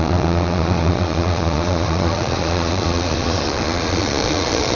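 Paris Métro MF77 train running through a station, a steady rumble and hiss of wheels and motors heard from inside the carriage.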